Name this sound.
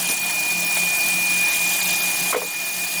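vacuum cleaner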